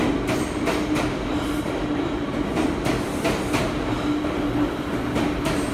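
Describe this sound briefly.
New York City Subway train moving through an underground station.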